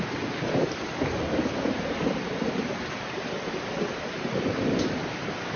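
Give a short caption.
Heavy rain pouring steadily.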